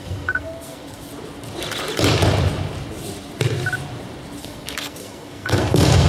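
Two heavy thuds of a thrown aikido partner's breakfall landing on the tatami mat, about two seconds in and again near the end, each ringing on in the large hall.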